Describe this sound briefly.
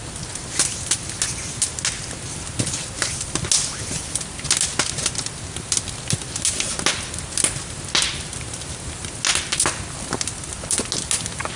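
Wood campfire crackling.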